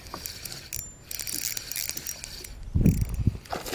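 Spinning reel being cranked, its mechanism and drag ticking, as a hooked fish is reeled in. About three seconds in, the fish splashes at the surface beside the boat.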